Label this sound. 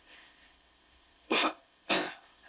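cough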